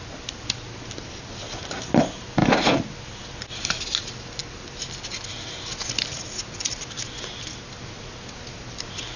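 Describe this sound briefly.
Hands working corrugated cardboard parts.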